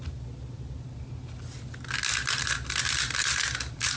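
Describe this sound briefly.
Square-1 puzzle being turned rapidly by hand.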